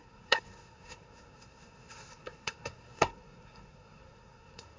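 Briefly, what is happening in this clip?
Frying pan clinking against the rim of a ceramic bowl as pasta is tipped out of it.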